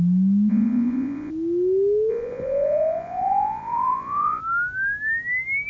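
A pure sine-tone sweep glides steadily up in pitch, summed with a copy of itself delayed by 5 milliseconds. Its loudness swells and drops away over and over, the dips coming faster and faster as the pitch climbs. This is comb filtering: the tone cancels at every odd multiple of 100 Hz (300, 500, 700 Hz and on up).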